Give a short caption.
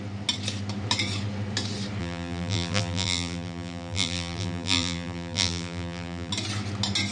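Metal spatula stir-frying chicken and vegetables in a stainless steel wok.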